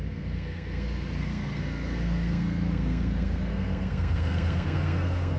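A motor vehicle's engine passing by, a low hum that grows louder through the middle and starts to fade near the end.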